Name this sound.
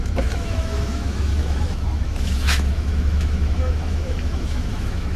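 power window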